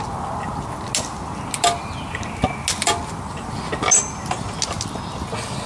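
Hurricane lantern being handled and relit with a lighter: about eight sharp metallic clicks and clinks, some ringing briefly, as its metal parts knock together and the lighter is worked.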